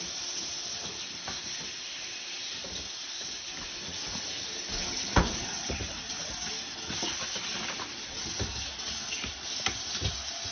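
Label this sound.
water tap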